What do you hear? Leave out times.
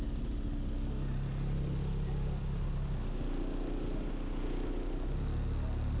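Very loud bass from a minivan's two DS18 Hooligan 15-inch subwoofers, heard from outside the van.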